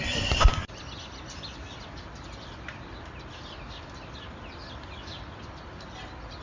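A door thumps shut just under a second in, then faint, rapid bird chirping, many short quick chirps.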